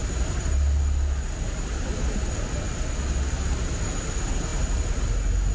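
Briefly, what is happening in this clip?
Steady background hiss and hum of an enclosed indoor space.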